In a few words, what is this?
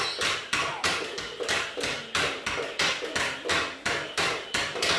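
knocking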